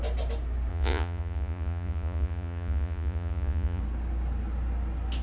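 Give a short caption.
The boat's engine hums steadily in the wheelhouse.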